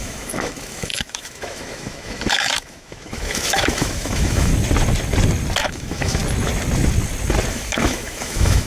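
Mountain bike rolling fast over rocky singletrack: tyres crunching on stone and gravel with a steady rumble, broken by sharp knocks and rattles as the wheels hit rocks. The loudest clatter comes about two seconds in.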